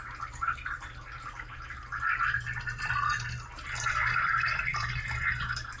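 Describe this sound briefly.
Canned milk poured from two cans trickling into a pot of soup, a soft liquid splatter that swells and fades.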